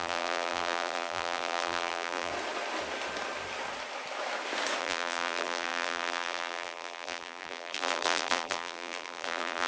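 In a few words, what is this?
plastic bag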